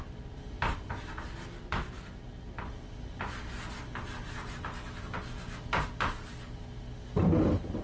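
Chalk writing on a wall-mounted chalkboard: short scratchy strokes and taps, with one longer stroke partway through. A duller thump near the end is the loudest sound.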